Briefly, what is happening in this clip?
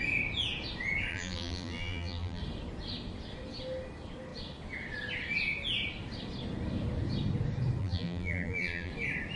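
Songbirds singing.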